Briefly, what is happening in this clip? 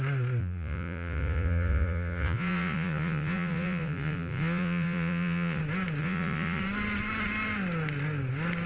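Small two-stroke petrol engine of a 1/5-scale Baja RC buggy, running at the camera, revving up and down over and over as it drives.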